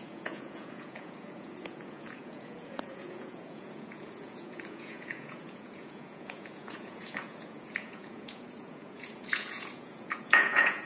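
Metal spoon stirring wet maize-flour batter in a ceramic bowl, with light clinks against the bowl and wet squishing. The clinks come at irregular intervals, and a louder clatter of knocks comes about nine and a half to ten and a half seconds in.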